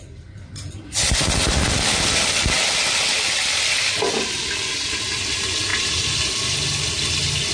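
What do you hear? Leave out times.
Ground onion paste frying in hot oil in a wok.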